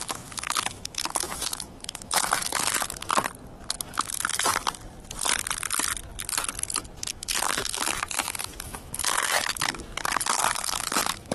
Soundscapes > Nature
Steps on ice. ice cracking. ice breaking.
breaking, ice